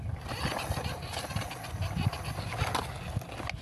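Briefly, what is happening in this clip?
Scattered light clicks and knocks of a plastic toy excavator being handled on dirt, over a faint outdoor background.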